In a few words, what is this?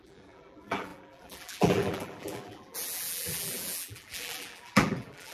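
cooking spray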